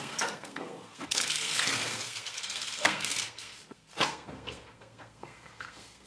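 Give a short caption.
Hand tools being set down on a table, with clinks of metal and a few sharp knocks, between long bursts of rustling handling noise.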